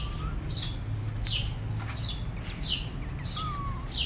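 A bird chirping over and over: about seven short calls, each falling sharply in pitch, evenly spaced.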